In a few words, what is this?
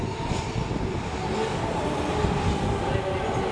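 subway train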